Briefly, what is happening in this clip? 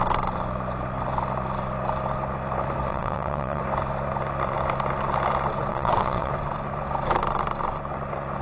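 BMW S1000XR's inline four-cylinder engine running at a steady, moderate pace on a dirt track.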